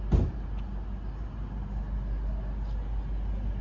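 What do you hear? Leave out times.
Steady low rumble of road traffic and idling vehicles.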